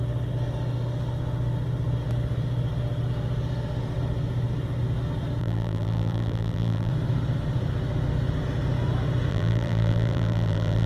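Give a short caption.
Three BB40 diesel-electric locomotives in multiple, engines working hard under acceleration, a steady low drone growing louder as the train approaches.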